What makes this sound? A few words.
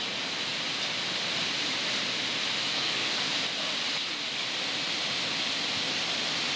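rain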